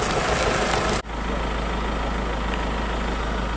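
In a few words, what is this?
vehicle engine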